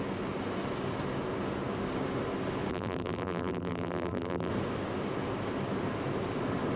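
Steady driving noise inside a car's cabin on a wet road: tyre hiss and a low engine hum. A single short high tick sounds about a second in.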